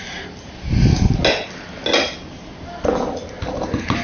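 A metal fork clinking and scraping against a plate while mashed avocado is spread on a flatbread, with a dull thump about a second in and several short clinks after it.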